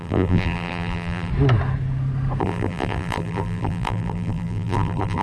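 Campfire burning, with a handful of sharp pops and cracks from the wood about two and a half to three and a half seconds in, over a low steady hum.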